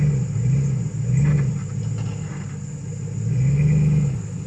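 Dodge Ram pickup's engine revving in repeated surges under heavy load as the truck pulls on a strap tied to a tree. The loudest and longest surge comes near the end.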